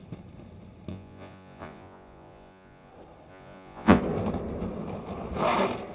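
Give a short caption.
Skateboard wheels rolling over pavement with a few light clicks.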